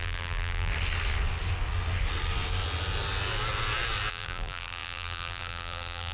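Sidecar motocross outfit's engine running hard under throttle as it accelerates up the dirt track, its pitch rising and falling, with a brief throttle lift about four seconds in.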